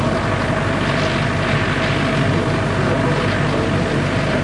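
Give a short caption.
Steady launch-pad ambience beside a fueled Soyuz rocket: a continuous low rumbling hiss with a steady mid-pitched hum from pad equipment.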